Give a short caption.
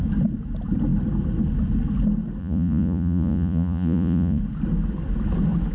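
Muffled water noise heard through a submerged camera in a swimming pool: a steady low rumble and churning from swimmers kicking and splashing past.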